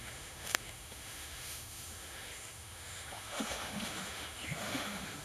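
Wild Asian elephant wading in a muddy pond: faint sloshing and splashing of water around its legs and trunk, strongest between about three and a half and five seconds in. A single sharp click about a second in is the loudest sound.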